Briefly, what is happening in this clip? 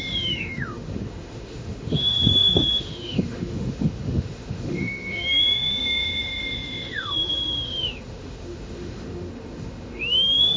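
Two people whistling long, held single notes, one pitched higher than the other.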